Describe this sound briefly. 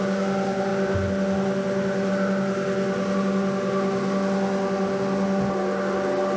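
Steady machine hum at one unchanging pitch.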